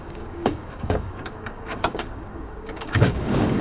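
Knocks and clatter at a wooden pigeon loft as its door and a handheld feed tin are handled: several separate sharp knocks spread over the seconds, then a rustling that builds in the last second.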